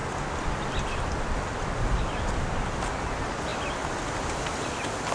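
Outdoor ambience: a steady rush of wind on the microphone with a low, uneven rumble, and a few faint, short bird chirps scattered through it.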